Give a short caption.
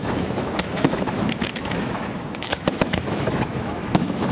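Aerial fireworks display: a dense, continuous crackle of bursting shells punctuated by many sharp bangs.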